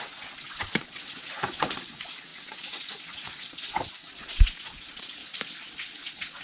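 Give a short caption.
Spring water trickling and dripping, a steady patter of drops.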